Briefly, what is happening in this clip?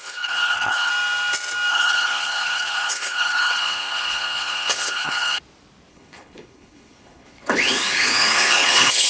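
Metalworking power tools in a string of separate takes.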